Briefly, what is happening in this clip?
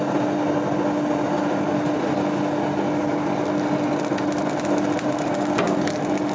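Angle grinder grinding the steel of an axe head forged from a leaf spring: a steady whine over gritty hiss.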